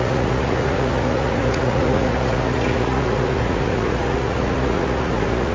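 Steady machine hum with a faint hiss, unchanging throughout.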